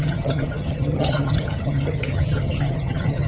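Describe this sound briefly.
Thick demi-glace sauce simmering and bubbling as it reduces in a stainless steel pot, stirred with a silicone spatula. Scattered clicks and knocks of utensils against the pot sound over a steady low hum.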